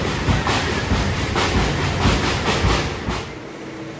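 Passing train's wheels clacking over rail joints in a steady rhythm, often in pairs, over a running rumble. It cuts off about three seconds in, leaving a quiet low hum.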